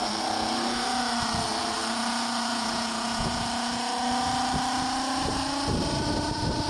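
Handheld electric drill running steadily against a rivet hole in a windlass brake band lining, a continuous motor whine whose pitch wavers slightly.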